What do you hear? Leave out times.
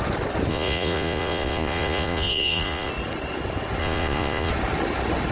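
Vehicle horns honking over the steady engine, wind and road noise of a motorbike ride through traffic.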